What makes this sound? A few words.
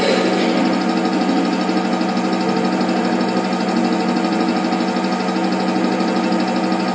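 hydraulic pump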